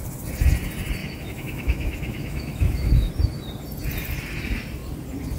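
Countryside ambience: wind buffeting the microphone in irregular low thumps, with faint bird chirps and a high, pulsing buzz heard twice.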